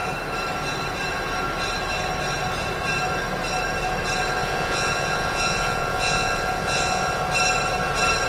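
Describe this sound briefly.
EMD GP7 diesel locomotive approaching, its engine and wheels on the rails growing steadily louder.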